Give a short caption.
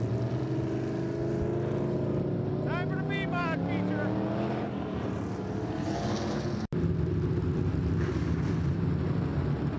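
Several dirt-track B-modified race cars' engines running and revving together, their pitch climbing as they pick up speed.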